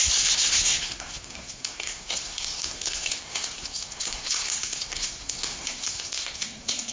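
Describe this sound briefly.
Disposable-gloved hands kneading and rolling a lump of two-part epoxy sculpt putty.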